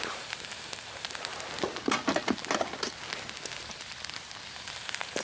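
Sliced potatoes sizzling and crackling in a pot that has boiled dry over a wood-burning camp stove: the water is gone and the food has begun to fry against the hot pot. A few louder clicks and knocks come about two seconds in.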